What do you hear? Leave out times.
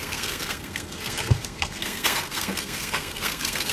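Disposable plastic gloves crinkling and rustling as hands press rice onto a sheet of gim and roll gimbap on a wooden cutting board, with small taps throughout.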